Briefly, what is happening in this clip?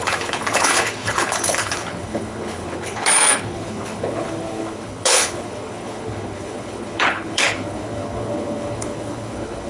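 Small metal parts clicking and clacking: strong neodymium magnets snapping together and a short brass tube being handled on a wooden tabletop.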